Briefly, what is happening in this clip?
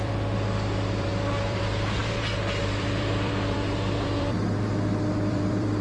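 Tracked feller buncher running hard with its disc saw head spinning: a steady low engine hum under high whining tones.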